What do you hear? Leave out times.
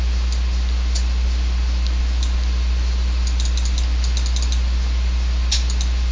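Computer keyboard and mouse clicking in scattered runs of sharp keystrokes, over a low steady hum.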